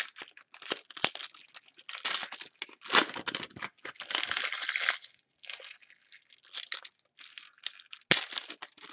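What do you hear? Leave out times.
Foil trading-card pack wrappers being torn open and crinkled by hand, in a string of short irregular rustling bursts with brief pauses between them.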